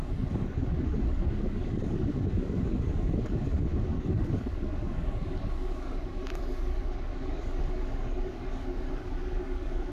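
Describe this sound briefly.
Mercedes-Benz E250's 2.0-litre turbo engine idling, a steady low hum heard from inside the cabin.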